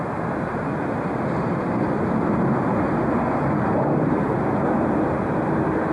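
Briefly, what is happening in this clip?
The four jet engines of a taxiing Boeing 747-300 running at low taxi power, a steady even noise.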